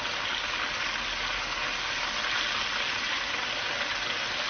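Chicken drumsticks sizzling steadily as they brown in oil in an enamelled pan.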